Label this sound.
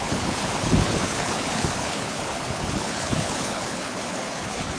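ocean surf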